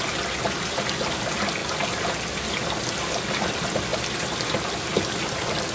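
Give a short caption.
Steady heavy rain falling, with water trickling and scattered small drops ticking close by, over a faint steady low hum.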